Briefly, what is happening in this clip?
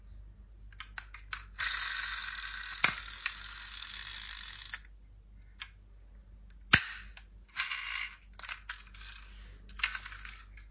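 Die-cast toy cars being handled: sharp clacks as cars are set down on a hard surface, between short spells of rattling as they are moved about and rummaged through.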